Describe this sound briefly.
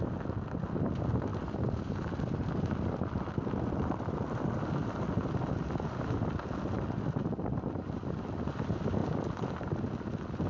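Wind buffeting the microphone at the window of a moving Maruti Suzuki Alto, mixed with the car's tyre and engine noise on a dirt track: a steady rushing rumble that does not change.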